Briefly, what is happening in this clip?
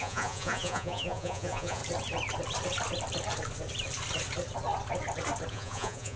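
Ducks bathing in a shallow pond.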